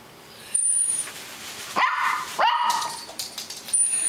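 Small grey poodle barking twice, two sharp, high barks about half a second apart, about two seconds in, with hissing noise before and after.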